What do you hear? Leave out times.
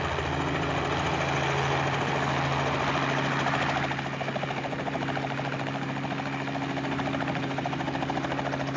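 Small Robinson piston helicopter landing close by.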